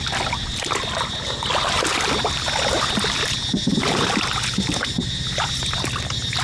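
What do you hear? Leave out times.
Hands and legs working in shallow muddy paddy water: irregular splashes, sloshes and wet slaps of mud and water.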